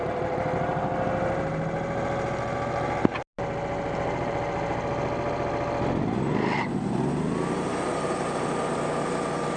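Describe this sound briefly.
Wood-Mizer portable band sawmill: its engine running low.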